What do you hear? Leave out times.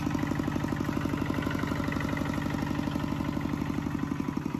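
Single-cylinder diesel engine of a two-wheel walking tractor running steadily under load with a rapid, even beat as it pulls a levelling board through wet paddy mud.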